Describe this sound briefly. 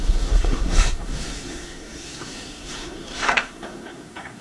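Body and clothing shifting and bumping against the floor beneath a car.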